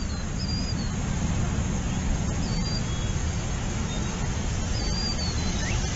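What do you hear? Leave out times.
Wind rumbling on the microphone.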